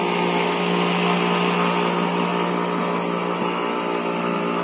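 A motor running steadily, giving a constant low hum.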